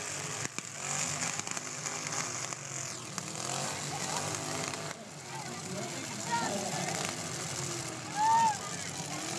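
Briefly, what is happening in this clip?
Demolition derby cars' engines revving and running in the arena, a loud continuous din mixed with crowd voices.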